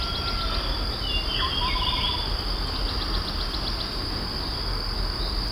水上巷, 桃米里 Puli Township - In the morning
In the morning, Chicken sounds, Bird sounds
21 April 2016